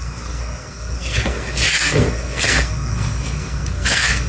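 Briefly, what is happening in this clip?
Dry breadcrumbs rustling and crunching under hands as a chicken breast is pressed and coated in them.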